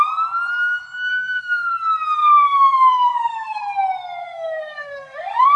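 Police siren wailing: the pitch climbs quickly, sinks slowly for about five seconds, then climbs again near the end.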